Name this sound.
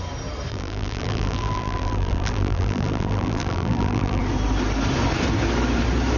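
tram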